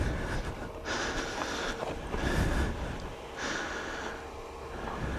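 Wind rumbling on the microphone, with a person's heavy breaths every two to three seconds.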